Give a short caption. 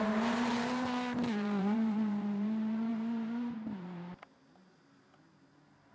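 Two rally cars in turn at high revs on a snowy forest stage, engine pitch holding high with small dips as they power through.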